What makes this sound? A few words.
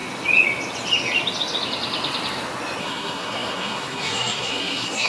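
bird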